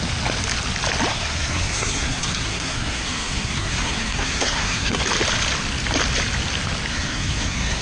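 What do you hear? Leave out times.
A small hooked fish being reeled to the bank and landed: scattered sharp clicks and short splashes over a steady water-like hiss.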